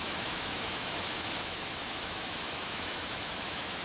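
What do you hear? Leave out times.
Water jetting from a concrete dam's discharge outlets and crashing into the spray pool below, a steady rushing roar of falling water and spray.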